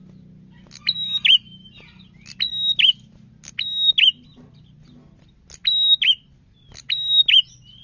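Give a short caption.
Caged prenjak calling.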